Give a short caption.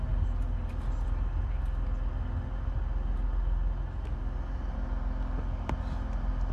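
Low steady rumble of road vehicles waiting at a level crossing while the barriers lift.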